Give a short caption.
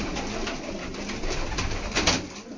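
Domestic pigeons cooing and wings flapping in a small loft as several birds take off and flutter between the perches, with scattered sharp flaps.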